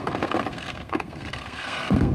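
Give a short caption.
Fireworks display: rapid bangs and crackling of bursting shells and fountains.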